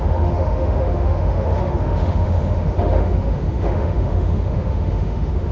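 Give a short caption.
Interior running noise of an MTR CNR Changchun EMU (C-Train) electric train in a tunnel: a steady low rumble of wheels on track, with a constant hum of several tones over it, heard from inside the car.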